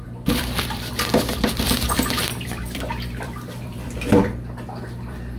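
Aquarium water splashing and sloshing for about two seconds, then one sharp knock or splash a little after four seconds.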